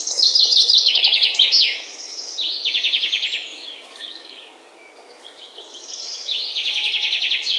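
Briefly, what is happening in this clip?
Songbirds singing.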